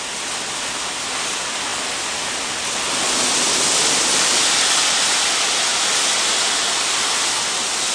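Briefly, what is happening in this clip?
WashTec SoftWash rollover car wash at work.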